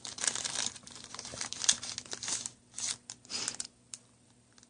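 Crinkling and crackling of a Yu-Gi-Oh! Premium Gold mini pack's wrapper as it is torn open and handled by hand, in irregular bursts that die down near the end.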